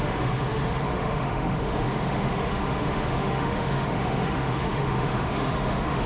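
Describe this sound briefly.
Steady, loud noise in a sailplane cockpit: an even rush with a low hum underneath that does not change.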